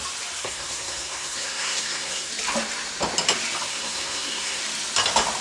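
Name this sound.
dishwashing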